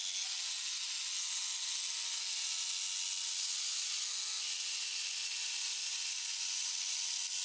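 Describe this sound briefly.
Makita jigsaw cutting a wooden board: after a few light knocks.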